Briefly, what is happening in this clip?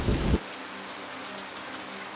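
Rain fading in.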